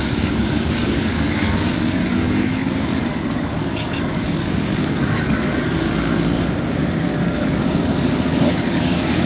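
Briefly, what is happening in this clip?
A stream of two-stroke mopeds and small motorcycles, Simsons among them, riding past one after another. Several engines overlap at once, their pitch rising and falling as riders pull away and go by.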